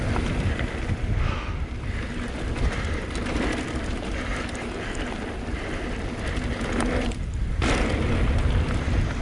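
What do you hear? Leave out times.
Mountain bike riding down a dirt trail: wind buffeting the microphone over the rumble and rattle of knobby tyres and the bike on the dirt.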